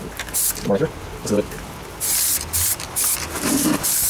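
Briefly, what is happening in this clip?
Aerosol spray-paint can hissing in many short bursts.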